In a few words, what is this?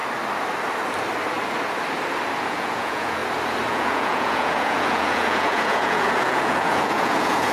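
aircraft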